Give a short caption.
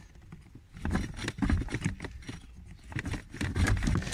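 Irregular scraping and small clicks from a hand tool worked in and out of the terminals of a blower final stage resistor connector, cleaning dirt off the pins.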